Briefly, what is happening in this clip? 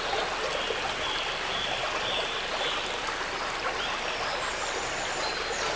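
Shallow gravel brook rippling and trickling steadily.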